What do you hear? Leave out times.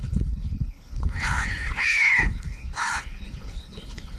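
A flock of house crows cawing harshly, many short calls overlapping in quick runs, as they squabble over food.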